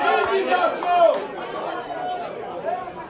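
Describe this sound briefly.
Several men's voices calling out and talking over one another at a football pitch.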